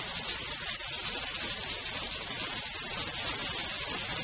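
Steaks sizzling in oil on a hot cast iron grill pan: a steady high hiss.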